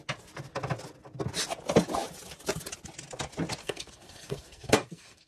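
Irregular clicks, scrapes and knocks of a screwdriver working a screw at a washing machine's plastic lower front panel, with hands handling the panel. The sharpest knocks come about two seconds in and just before five seconds.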